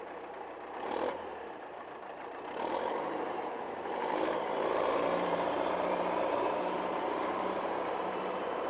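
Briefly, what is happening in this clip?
Diesel engine of a 1971 Caterpillar 950 wheel loader running as the loader drives and manoeuvres.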